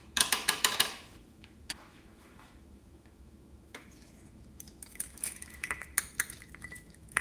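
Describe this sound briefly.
A thin metal pick scraping and tapping at the hard plastic pans of toy makeup palettes.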